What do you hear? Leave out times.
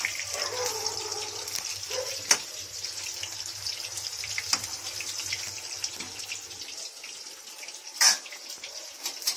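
Eggplant slices deep-frying in hot oil in a steel kadai: a steady high sizzle with scattered clicks and clinks of a ladle against the pan.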